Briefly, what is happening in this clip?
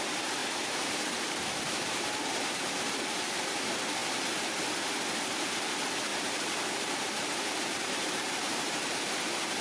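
Small forest waterfall pouring into a plunge pool: a steady rush of falling water.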